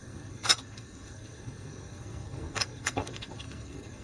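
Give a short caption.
A metal spoon clinking against a small glass bowl while mayonnaise is scooped and stirred: several sharp separate clinks.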